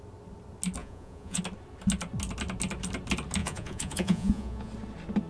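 Typing on a computer keyboard: a run of irregular keystrokes starting about half a second in and stopping near the end, as a word is typed in.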